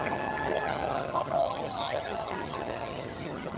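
Indistinct chatter of several people talking, with outdoor background noise.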